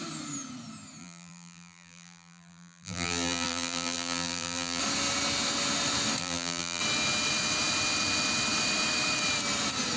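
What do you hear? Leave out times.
Orient Kitchen Kraft 750-watt mixer grinder motor, switched on with no jar fitted, running with a steady high whine. It winds down with a falling pitch as it coasts to a stop.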